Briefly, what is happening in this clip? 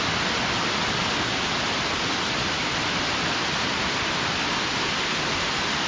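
Steady, even rush of water from a wall of small waterfalls cascading over rock ledges into shallow pools.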